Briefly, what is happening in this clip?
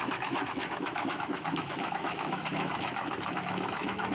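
Raw-cut potato fries tossed by hand in a plastic tub: a dense, rapid clatter and rustle of the sticks against each other and the tub.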